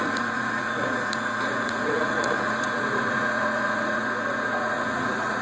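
A steady electrical hum with a few faint ticks in the first half.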